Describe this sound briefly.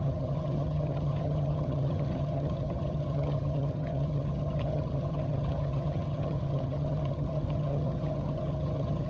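Steady, loud rumble of wind and rolling noise on the microphone of a camera riding along on a bicycle, unbroken throughout.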